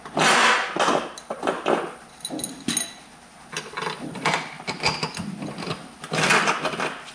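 Bolts and hinge hardware being handled on the door, clinking and rattling in irregular bursts, with a louder clatter about half a second in.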